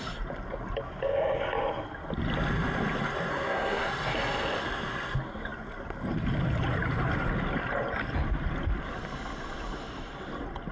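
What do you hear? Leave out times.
Underwater scuba breathing.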